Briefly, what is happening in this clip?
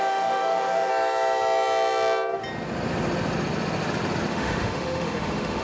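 A train's locomotive horn sounds two long blasts.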